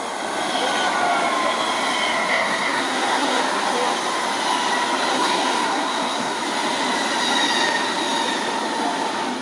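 A long passenger train running through a station at speed: a loud rush of wheels on rail with a faint whine over it. The sound cuts off sharply near the end.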